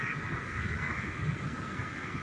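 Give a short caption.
A dense, unbroken chorus of many birds calling at once, over a low steady rumble.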